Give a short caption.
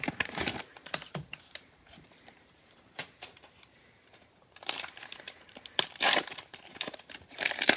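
Plastic wrapper of a trading-card cello pack crinkling and being torn open, in dense bursts of rustling.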